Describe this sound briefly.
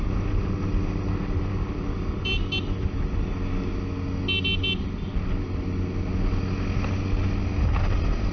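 Motorcycle engine running at highway cruising speed under wind and road rush.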